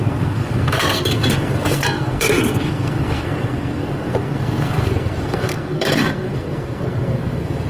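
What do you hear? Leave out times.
Street food stall ambience.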